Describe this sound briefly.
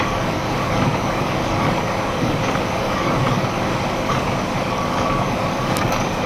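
Steady road and engine noise inside a box truck's cab at highway speed, about 66–68 mph.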